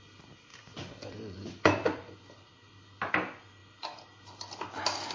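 Kitchenware clattering on a stone countertop: a few separate sharp knocks of ceramic mugs being set down, the loudest about one and a half seconds in, then small clicks of a metal spoon in a glass sugar jar near the end.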